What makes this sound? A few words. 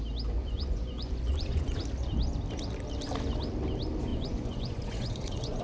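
bird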